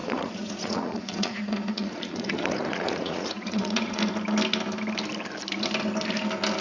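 Water from a kitchen mixer tap running and splashing over a waterproof camera held in the stream, with a steady low hum underneath.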